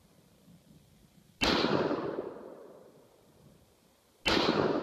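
Two rifle shots from an AK-pattern rifle, about three seconds apart, as slow aimed single fire. Each sharp report dies away over about a second and a half.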